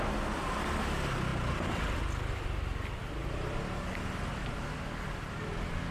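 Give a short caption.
City street traffic.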